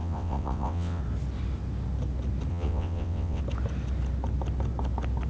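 Felt-tip marker dabbing short strokes onto a hardened plaster-bandage puppet head: faint, quick ticks in irregular runs, over a steady low hum.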